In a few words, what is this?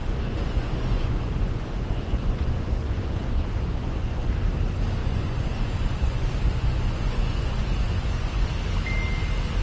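vehicle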